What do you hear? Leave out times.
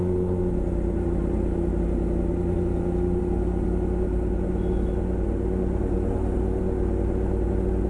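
Kawasaki ZX-10R inline-four with an Arrow aftermarket exhaust, ridden at low city speed.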